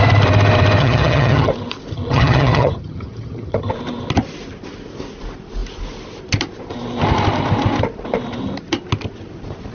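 Juki TL2000 Qi sewing machine stitching a cotton webbing strap onto a quilted panel. It runs steadily and stops about two seconds in, then runs again in a short burst. After that there are only a few light clicks and a quieter stretch of sound near the end.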